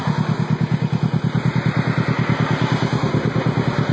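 Kawasaki Ninja 300's parallel-twin engine idling through an aftermarket slip-on muffler, a steady run of even exhaust pulses.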